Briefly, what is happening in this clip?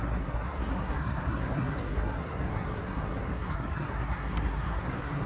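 Steady low rumble of distant road traffic, with a faint low hum running under it.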